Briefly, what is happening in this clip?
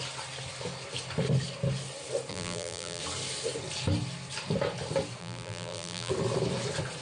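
Kitchen tap running into a stainless steel sink as raw chicken pieces are rinsed in a bowl, with scattered clunks of the bowl and hands against the sink.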